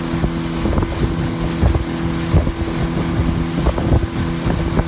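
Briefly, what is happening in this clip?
Speedboat engine running steadily at speed.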